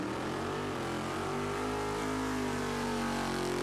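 An engine revving up sharply, then held at high revs with a steady pitch.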